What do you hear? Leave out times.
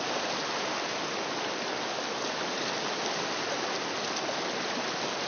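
Fast, high-gradient river run rushing over rocks: a steady wash of whitewater.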